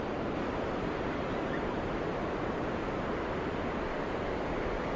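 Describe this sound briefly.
Ocean surf breaking and washing steadily up a sandy beach, with wind rumbling on the microphone.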